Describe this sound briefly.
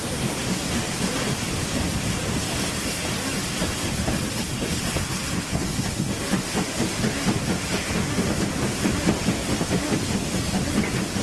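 GWR 5600 class 0-6-2T tank engine 5643 and its train on the move, heard from just behind the engine: a loud, steady rush and hiss.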